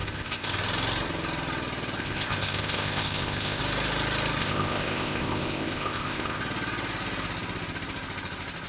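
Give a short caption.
Briggs & Stratton small horizontal-shaft engine pull-started.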